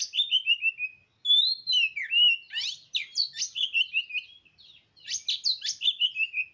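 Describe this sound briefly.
Male oriental magpie-robin singing.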